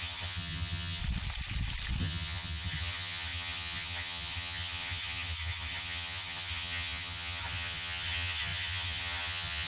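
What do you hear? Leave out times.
Fish frying in bubbling oil in a pan over a wood fire: a steady sizzling hiss.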